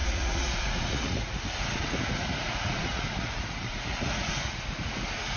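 High-pressure water spraying from a self-service car-wash lance onto a car's bodywork: a steady rush of spray.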